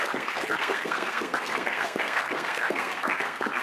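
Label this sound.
applause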